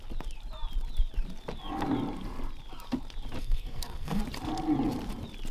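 Small live fish wriggling and slapping in a mesh net as hands sort through them, giving scattered clicks and rustles. A quick run of high, falling chirps repeats throughout, and two low, drawn-out lowing calls, like cattle, come about one and a half and four seconds in; the second rises in pitch.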